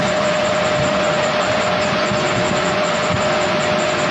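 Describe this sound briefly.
Steady hiss and hum with a constant mid-pitched tone, like a fan or other small machine running.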